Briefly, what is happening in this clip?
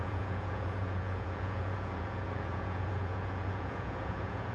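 Tugboat's twin V8 diesel engines running at dead slow under load, pulling a tanker on the towline.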